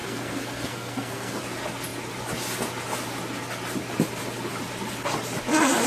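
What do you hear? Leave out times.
Steady rush of running water from aquarium filtration over a low hum.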